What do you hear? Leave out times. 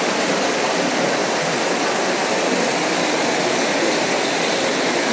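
Small waterfall rushing steadily as water cascades over stepped rock ledges: an even, unbroken rushing hiss.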